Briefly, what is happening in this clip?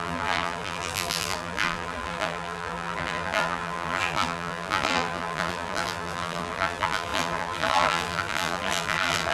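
Irregular small clicks, taps and rattles of a hard-plastic toy car chassis and small screws being handled, as screws are fitted with a small screwdriver.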